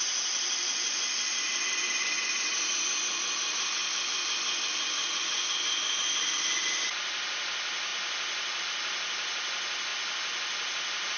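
Bench-mounted belt sander running with a coarse belt while an old southern pine plank is sanded against it: a loud, steady grinding of wood on abrasive over the motor. The sound steps down slightly about six and a half seconds in.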